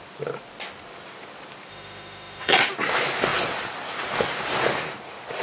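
Handling noise: a single sharp click, then a loud knock about two and a half seconds in as the camera is picked up, followed by hammock fabric rustling close against the microphone.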